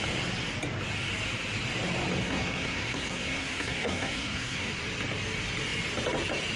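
A metal fork stirring yeast and sugar into milk in a small ceramic bowl: soft scraping with a few light clinks of the fork against the bowl.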